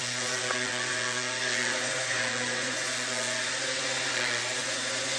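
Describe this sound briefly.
DeWalt brushless cordless random orbital sander running steadily while sanding pine bed-frame slats and rails, a continuous motor hum with a sanding hiss.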